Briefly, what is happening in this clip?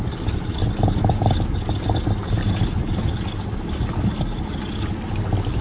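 Wind rumbling steadily on the microphone, with sea water washing against the side of a small boat.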